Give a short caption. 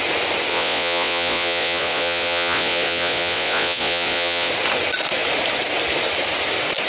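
Wood fire crackling.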